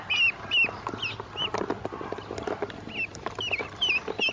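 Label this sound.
duckling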